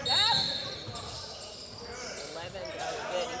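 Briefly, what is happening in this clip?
Basketballs bouncing and sneakers squeaking on a hardwood gym floor.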